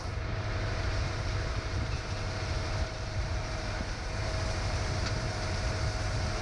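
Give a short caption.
Case tractor's diesel engine running steadily under load while pulling a rotary hay rake through cut hay.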